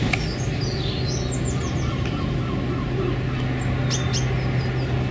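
Small garden songbirds giving short high chirps and twitters, with two sharper chirps about four seconds in, over a steady low hum.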